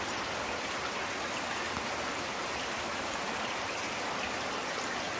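Steady rain falling during a night thunderstorm: a faint, even hiss with no thunder in it, which cuts off suddenly just before the end.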